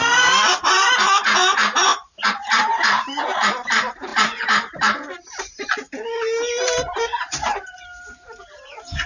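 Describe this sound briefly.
A barn flock of chickens clucking and calling.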